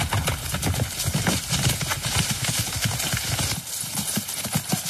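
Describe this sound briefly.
Horse hooves clip-clopping in a dense run of knocks over a deep rumble.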